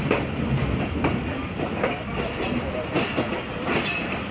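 Passenger train coach wheels clattering over rail joints and pointwork, with irregular sharp clicks over a steady running rumble, heard from an open coach doorway.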